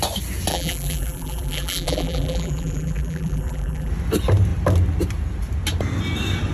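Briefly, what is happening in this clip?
Street-stall ambience: a steady low rumble under scattered metal clinks and knocks of utensils.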